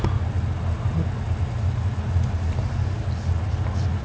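A single computer mouse click just after the start, then a steady low background hum.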